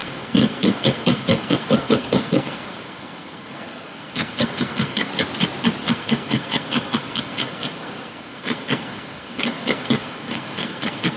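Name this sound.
felting needle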